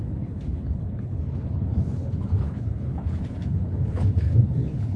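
Tram running, heard from inside the passenger car: a steady low rumble of wheels on the rails, with a few short knocks and rattles about two and four seconds in.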